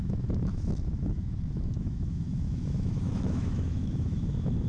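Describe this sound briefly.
Loud, steady wind rumble on the microphone of a moving motorcycle, mixed with its engine and the traffic of other motorcycles riding alongside.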